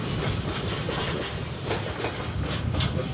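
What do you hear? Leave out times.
Freight train's container wagons rolling away over jointed track: wheels clicking over the rail joints above a low rumble.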